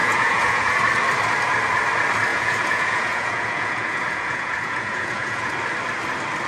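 O-gauge model freight train running along the layout's track: a steady rumble of many cars' wheels rolling on the rails, slowly getting quieter as the train moves off.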